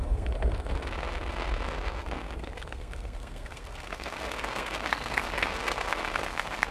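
Spectators clapping after a fireworks burst, over the low rumble of the last shells that fades in the first second or so; the clapping grows denser about halfway through.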